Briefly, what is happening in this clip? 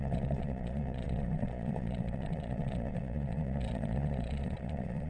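Weight-shift microlight trike's engine and pusher propeller running steadily while it taxis on the ground, the pitch holding even throughout.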